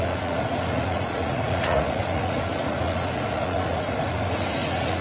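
Steady hum of a kitchen cooker-hood extractor fan running, with a single sharp knock about one and a half seconds in, as of something set down on the counter.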